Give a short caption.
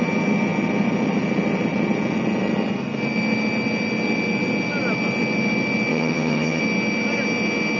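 Helicopter cabin noise as the aircraft comes in to land: a steady turbine whine with several constant high tones over a continuous engine and rotor drone.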